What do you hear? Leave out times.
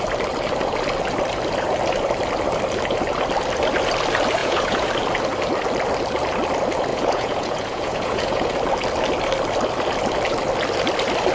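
Bath water running and trickling steadily, with a fine crackle of small pops throughout.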